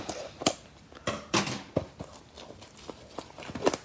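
Scissors snipping open a trading-card pack's plastic wrapper and the cards being pulled out and handled: a string of short, irregular crisp clicks and crinkles.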